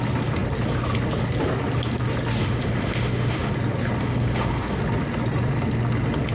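Kitchen faucet running a thin trickle of water into a stainless steel sink, over a steady low hum.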